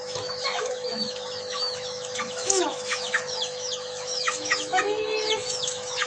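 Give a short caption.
Chickens clucking and chirping: many short, high chirps throughout, with a few lower calls among them, over a steady hum.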